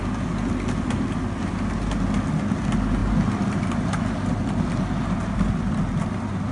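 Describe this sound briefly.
Model railway train running along the layout's track: a steady rumble with many small clicks from the wheels.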